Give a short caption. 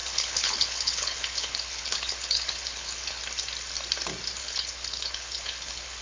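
Egg-battered pollack fillets sizzling and crackling in hot oil in an electric frying pan, a steady dense spatter.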